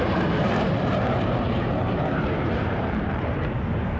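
Loud, steady aircraft engine noise from a light airplane in the air.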